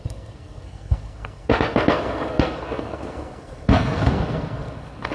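Aerial fireworks going off: a soft thump about a second in, then a quick run of sharp bangs around two seconds and another just after. Near four seconds comes one loud boom with an echoing tail as a gold shell bursts, and a few faint crackles follow near the end.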